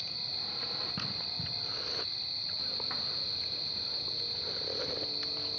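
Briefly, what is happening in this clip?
Night insects trilling steadily at one high pitch.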